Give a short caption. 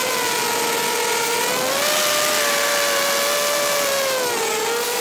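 Electric motors of an FPV drone whining steadily, the pitch gliding up and down as the throttle changes.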